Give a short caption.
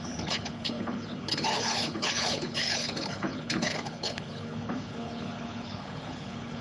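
Excavator engine running while an old barn is pulled down.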